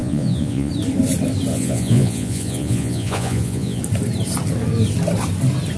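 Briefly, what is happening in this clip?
Chickens clucking.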